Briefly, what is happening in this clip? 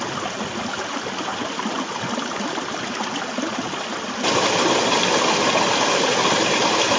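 A low-running mountain burn, water rushing and splashing over rocks as a steady noise. The noise jumps louder or quieter abruptly several times.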